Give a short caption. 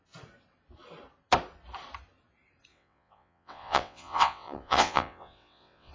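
A trading card box being handled on a tabletop: a series of sharp knocks and thuds as it is set down and its lid is tapped and worked open, with some brief rustling between them.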